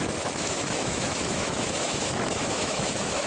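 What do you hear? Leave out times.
Wind rushing steadily over a phone microphone held at the open window of a passenger train running at speed, mixed with the train's running noise on the track.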